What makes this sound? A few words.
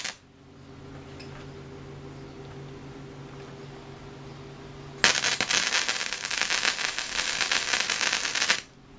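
welder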